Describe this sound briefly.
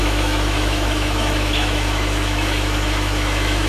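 Steady low hum of running equipment with a constant tone, unchanging throughout.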